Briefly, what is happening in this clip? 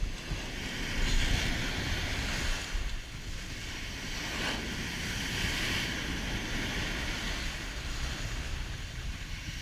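Heavy surf breaking and washing up a sandy beach.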